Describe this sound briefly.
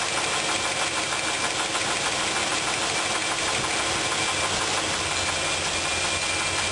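V8 engine idling with a steady, rapid knock from the number 2 cylinder, the sign of a spun connecting-rod bearing.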